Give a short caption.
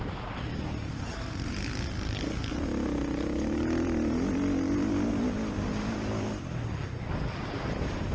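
Motocross dirt bike engine under hard riding, its pitch climbing and dropping again and again, with wind rushing over the helmet-mounted microphone.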